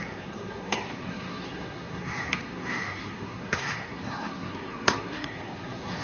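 A few light taps and clicks on a steel tray, about a second or more apart, with a faint background hum.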